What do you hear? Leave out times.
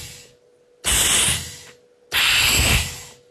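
Compressed air hissing in five short blasts from the nose of a Mechatron ATC80 automatic toolchanger spindle as its pneumatic tool release is switched.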